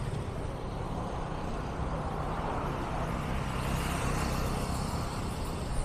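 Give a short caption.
A motorcycle passing close by.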